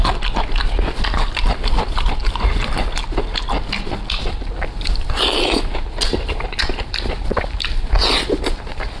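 Close-miked chewing and biting of braised chicken head and comb: wet, irregular mouth clicks and light crunching, with two louder, breathier stretches about five and eight seconds in.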